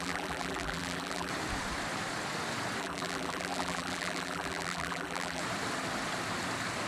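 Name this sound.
stream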